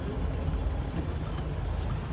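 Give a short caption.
Steady low rumble of idling engines at a fishing harbour.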